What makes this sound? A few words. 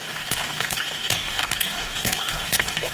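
mortar and pestle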